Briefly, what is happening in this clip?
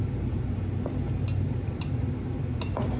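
Glass jars being handled on a cutting board and packed with cabbage: scattered sharp clinks and knocks, about eight of them, over a steady low kitchen hum.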